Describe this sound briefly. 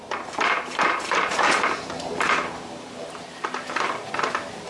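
A steel wedge tool clinking and scraping against the gears and shaft of a Harrison M300 lathe's feed gearbox, in irregular clusters of sharp metallic taps. It is being used to pry a stuck gear along its shaft, and the gear does not shift.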